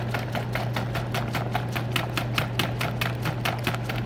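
A utensil stirring protein powder into water rapidly in a plastic bowl, clicking against the sides in a fast, even rhythm of about four to five strokes a second.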